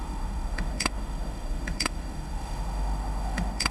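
Computer mouse clicking three times, single sharp clicks: two a second apart, then one nearly two seconds later, over a faint steady low hum.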